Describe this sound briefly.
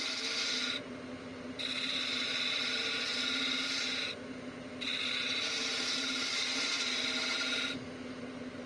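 Wood lathe turning an oak blank.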